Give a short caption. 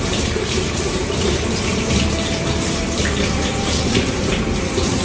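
Kitchen tap running into the sink with splashing as hands are washed under the stream.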